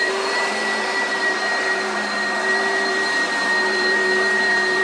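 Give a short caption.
Oreck Commercial XL upright bagged vacuum cleaner running with a steady motor whine while it is pushed over a wood floor.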